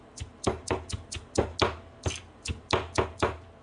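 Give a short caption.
Chinese cleaver rapidly mincing vegetables on a plastic cutting board.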